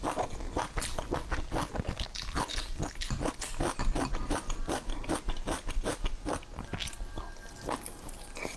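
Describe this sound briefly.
Close-miked eating sounds: a person biting, crunching and chewing food in a dense run of crisp, rapid clicks.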